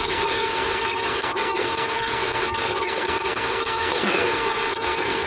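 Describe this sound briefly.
TIG welding arc burning steadily.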